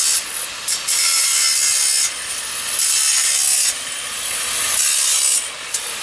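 Bench-mounted power saw cutting reclaimed pallet boards: about four loud cuts of roughly a second each, with the saw running on more quietly between them.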